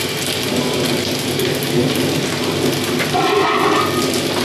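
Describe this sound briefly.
Steady low sizzle of a banana mixture cooking in a nonstick pan on a gas burner.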